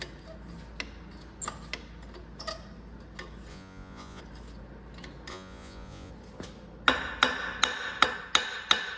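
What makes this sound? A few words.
impact wrench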